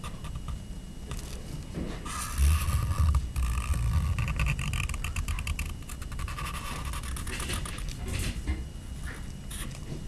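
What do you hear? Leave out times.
Felt-tip marker drawing on paper: short scratchy strokes coming in runs, with pauses between.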